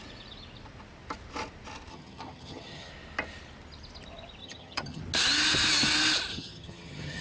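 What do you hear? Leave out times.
Small clicks and handling noises while sealant is squeezed from a tube.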